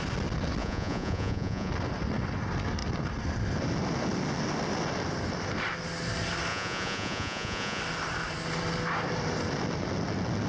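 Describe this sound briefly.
Snowmobile engine running steadily at speed, mixed with heavy wind rushing over the microphone.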